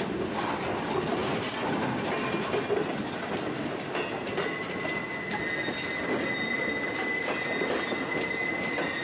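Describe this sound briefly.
Railroad flatcars of a freight train rolling past at trackside: steel wheels clattering over the rails.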